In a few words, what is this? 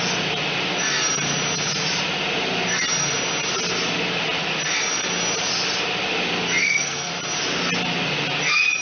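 circular saw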